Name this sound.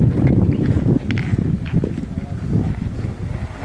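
voices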